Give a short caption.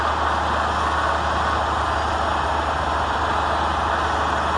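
Engine of a Wood-Mizer LT40 Wide hydraulic portable sawmill running at a steady speed.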